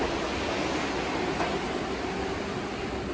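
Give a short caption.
Steady rumble of a subway station with a train standing at the platform.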